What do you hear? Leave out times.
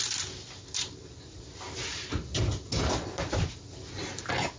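Handling noises of a metal baking sheet being carried: scattered short rustles and clicks.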